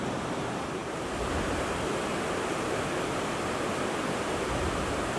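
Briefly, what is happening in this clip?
Steady rushing noise of a swollen, muddy river in flood.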